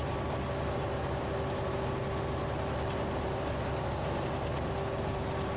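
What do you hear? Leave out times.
Inside the cab of a semi truck at highway speed: a steady engine drone and road rumble, with a constant hum running under it.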